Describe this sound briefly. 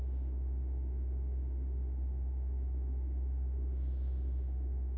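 A steady low rumbling hum.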